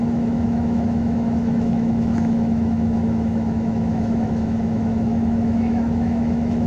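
Engine of a Dennis Trident double-decker bus with an Alexander ALX400 body, refitted so that it sounds like a Trident Enviro400, running steadily while the bus is under way. It is heard from inside the passenger saloon as an even drone over road rumble.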